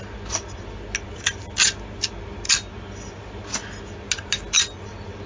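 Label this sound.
chainsaw bar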